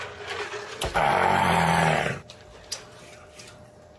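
A man drinking in gulps from a mug. About a second in comes a loud, gravelly sound from his throat, lasting about a second, as he comes off the drink.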